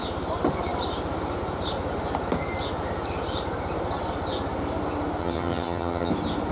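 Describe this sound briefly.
Outdoor ambience.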